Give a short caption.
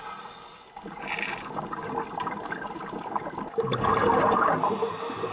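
Underwater sound in the sea.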